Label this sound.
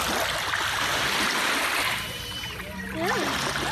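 waves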